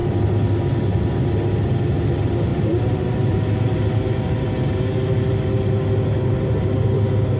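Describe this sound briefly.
Cabin noise of a Bombardier Q400 (Dash 8) turboprop on approach with its landing gear down: the loud, steady drone of its six-bladed propellers and PW150A engines, with a strong low hum.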